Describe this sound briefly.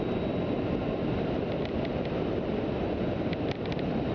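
Triumph Tiger 800 XCa motorcycle riding steadily along a gravel road: a loud, even rush of wind on the camera microphone mixed with engine and tyre noise, with no change in speed.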